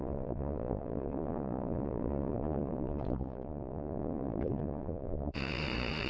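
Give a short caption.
Big whitewater rapid rushing and crashing around a kayak, heard from a camera on the paddler as a loud, muffled, steady roar of water.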